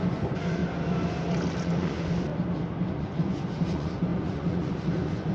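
Steady low hum and rumble of running machinery.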